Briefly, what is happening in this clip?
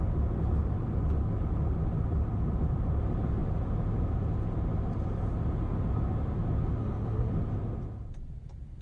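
Engine and road noise heard from inside a moving truck.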